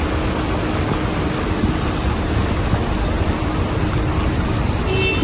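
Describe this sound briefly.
Heavy rain falling steadily on a waterlogged street, with vehicles passing through the water.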